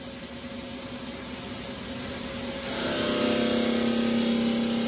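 Omag Digitale 5 CNC bridge saw running: a steady motor hum with a hiss that builds gradually, then gets clearly louder and fuller about three seconds in.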